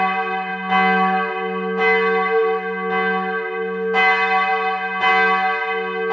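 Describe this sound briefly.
Church bells from a seven-bell peal ringing.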